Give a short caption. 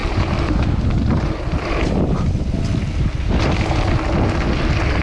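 Loud, steady wind buffeting on the microphone, with a few sharp knocks through it.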